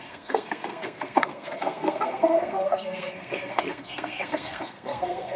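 Chickens clucking, with drawn-out wavering calls about a second long, two of them in a few seconds, over scattered small clicks and rustling.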